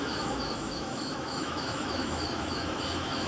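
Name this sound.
insect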